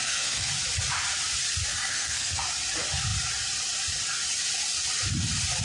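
Wind blowing through palm trees ahead of a storm: a steady rushing hiss, with gusts buffeting the microphone in low thumps that grow stronger near the end.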